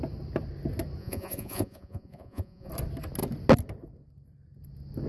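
Irregular metallic clicks and knocks of hands working pliers and a spring hose clamp on a coolant hose, with one sharp knock about three and a half seconds in and a brief quieter spell after it.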